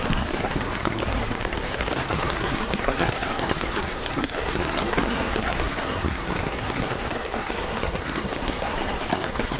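Heavy downpour pelting wet paving stones: a dense, steady hiss of rain with countless drops splashing, over a low rumble.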